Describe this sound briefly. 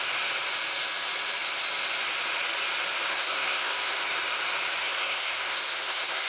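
Power sanding: a drill-driven 2-inch sanding disc of 240 grit pressed against a Red Mallee burl bowl spinning on the lathe. A steady, even hiss of abrasive on the hard wood, over the drill motor's faint steady whine.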